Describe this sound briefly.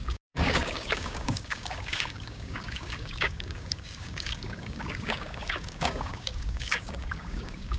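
Carbon kayak paddle dipping into calm water, with small splashes and water dripping and trickling off the blades in a run of short ticks.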